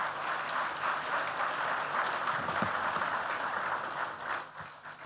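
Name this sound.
applause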